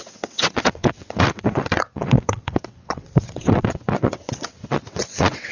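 A run of irregular crunching clicks and light knocks, uneven in spacing and loudness.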